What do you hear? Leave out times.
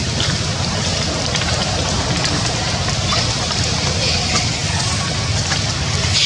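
Steady rumbling outdoor noise of wind buffeting the microphone over running stream water.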